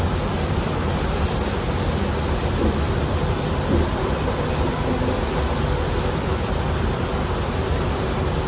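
Cabin noise of an electric passenger train running at speed: a steady rumble of wheels on track. A brief high-pitched wheel squeal comes in from about one and a half to three seconds in.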